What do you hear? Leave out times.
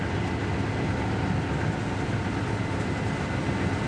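Case IH combine harvesting edible beans, running steadily: a loud engine and machine drone heard outside as it passes.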